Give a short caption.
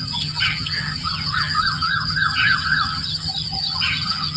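Outdoor countryside ambience: birds chirping and calling over a steady high-pitched insect drone.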